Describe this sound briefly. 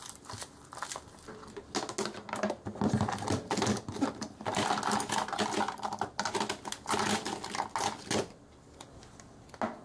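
Plastic ice-cube tray being twisted, with scattered clicks and knocks as frozen yogurt-and-fruit cubes are worked loose.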